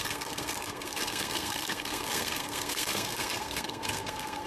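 Clear plastic bag crinkling as a plastic model-kit parts sprue is handled inside it, with two sharper crackles about two and three seconds in.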